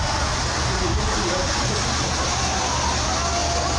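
Steady low rumble and road noise of a moving car, heard from inside the cabin.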